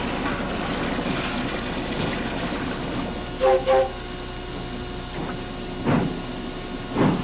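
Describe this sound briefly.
Train sounds: a locomotive and its carriages running.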